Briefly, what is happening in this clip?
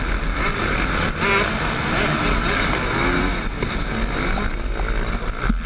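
Motocross bikes at a race start: the onboard MX2 dirt bike revs and accelerates hard among the pack, its engine note rising and falling repeatedly through the gears.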